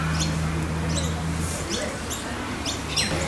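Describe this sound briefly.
Outdoor birdsong.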